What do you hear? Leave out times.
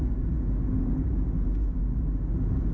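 Low, steady rumble of a car's engine and tyres heard from inside the cabin while driving at an even speed.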